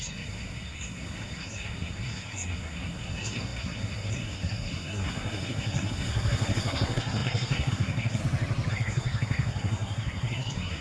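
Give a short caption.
Birds chirping: quick, repeated high chirps throughout.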